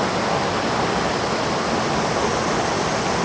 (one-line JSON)
{"title": "Yumean Gate, 埔里鎮成功里 - River Sound", "date": "2016-05-18 13:44:00", "description": "River Sound\nZoom H2n MS+XY", "latitude": "23.96", "longitude": "120.89", "altitude": "435", "timezone": "Asia/Taipei"}